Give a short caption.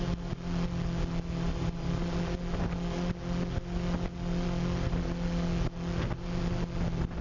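DJI Phantom quadcopter's motors and propellers humming steadily, picked up by the onboard camera, with wind buffeting the microphone.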